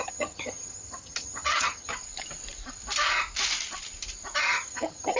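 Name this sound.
chicken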